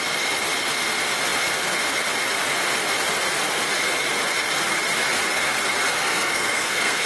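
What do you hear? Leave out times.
Steady, loud running noise of a bottling line: conveyors carrying glass bottles and the machines on it, with a constant high-pitched tone held throughout.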